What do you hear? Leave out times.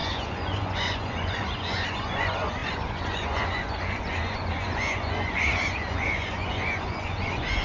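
Wetland birds calling: many short, overlapping calls.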